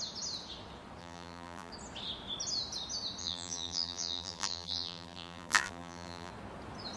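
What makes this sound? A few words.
birds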